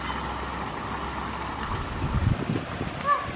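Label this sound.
goose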